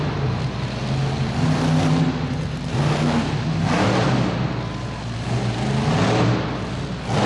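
A 1,500-horsepower monster truck engine revving hard in repeated throttle bursts during a freestyle run, rising and falling several times, with the loudest surge near the end as the truck climbs onto crushed cars.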